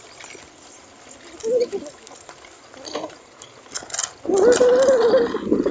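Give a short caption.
Clicks and rattles from a camera mounted on a moving bicycle.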